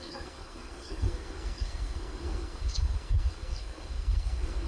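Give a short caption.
Outdoor ambience.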